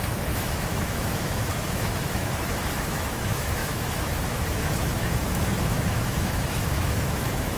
koeln, window, descending thunder & rain
rain during a thunderstorm.
recorded june 22nd, 2008.
project: "hasenbrot - a private sound diary"